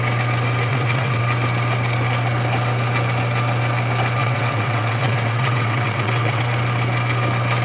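Atlas MK-2 mini lathe running at a steady speed with a constant low hum while its carbide tool takes a light cut on a cold-rolled steel bar. The cut itself makes almost no sound, which is taken as a sign that it is cutting well.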